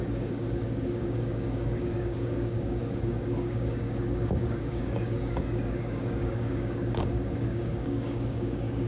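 Steady rain and wind noise under a low, even hum, with a soft knock about four seconds in and a sharp click nearer seven seconds in.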